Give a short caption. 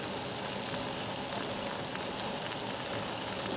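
Jeju black pork slices sizzling and spitting on a hot cast-iron barbecue grill plate.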